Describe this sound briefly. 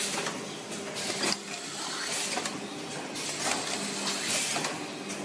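Automatic tube filling and sealing machine running.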